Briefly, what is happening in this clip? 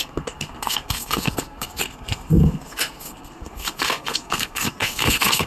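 Tarot cards being shuffled and handled, short clicks and snaps coming in bursts.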